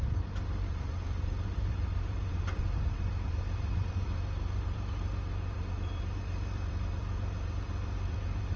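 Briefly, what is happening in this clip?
A steady low engine rumble.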